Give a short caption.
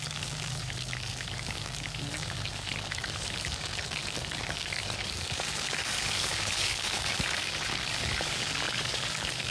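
Breaded fish deep-frying in hot oil in a cast iron skillet.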